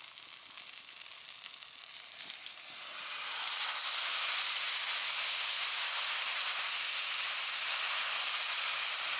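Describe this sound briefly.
Lamb shank and vegetables frying in a hot cast-iron Dutch oven.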